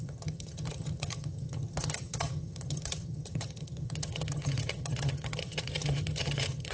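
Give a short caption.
Hinoki (Japanese cypress) wood burning in a fire, crackling with irregular sharp pops and snaps over a steady low rumble.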